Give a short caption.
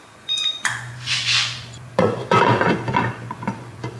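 Kitchen handling sounds.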